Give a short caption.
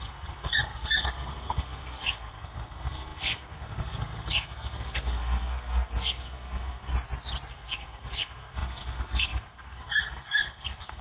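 Backyard ambience picked up by a doorbell security camera's microphone: many short, high bird chirps over a low rumble.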